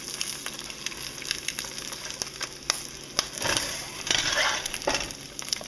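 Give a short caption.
Eggs frying in a pan, a steady sizzle.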